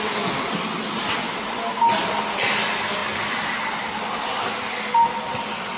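4WD RC buggies racing on the track, a steady mix of motor whine and tyre noise. Two short beeps sound about three seconds apart, with a sharp click just after the first.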